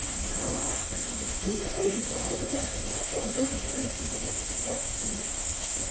Каптаруны, Беларусь - Kaptaruni by night
people talking on the 1st floor, insects singing on the 2nd.
collection of Kaptarunian Soundscape Museum